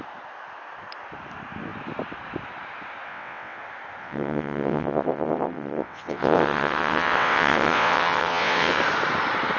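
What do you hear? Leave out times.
Road traffic.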